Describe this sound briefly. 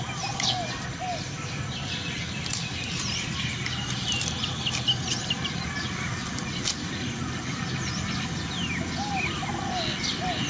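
Small birds chirping here and there over a steady rushing background, with a few sharp clicks.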